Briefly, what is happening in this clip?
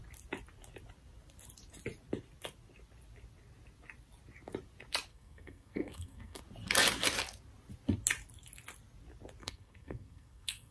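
Close-up chewing and crunching of fast-food breakfast.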